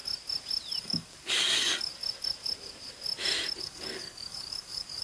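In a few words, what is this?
cricket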